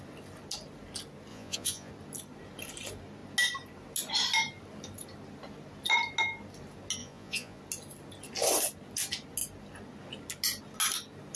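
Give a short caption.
Eating sounds: a metal spoon clinking now and then against a ceramic soup bowl, a couple of the clinks ringing briefly, between bouts of chewing and sipping.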